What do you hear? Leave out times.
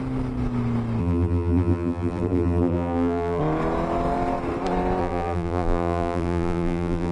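Sport motorcycle engine accelerating hard through the gears.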